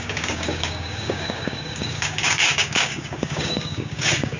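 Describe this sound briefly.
Wooden cricket bats knocking and clattering against one another, with their plastic wrapping crinkling, as a bundle of new bats is handled. Sharp knocks come irregularly throughout, with a low steady hum under the first part.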